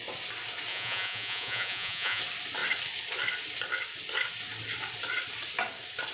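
Onions and mustard seeds frying in hot oil in an iron kadai: a steady sizzle with scattered crackles from the spluttering mustard seeds. A couple of sharper knocks come near the end.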